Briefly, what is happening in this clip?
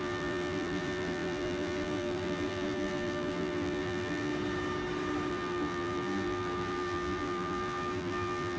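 CNC router with a 6 kW HSD spindle cutting a particleboard sheet, its dust extraction running. It makes a loud, steady machine whine of several held tones over a dense rushing noise that doesn't let up.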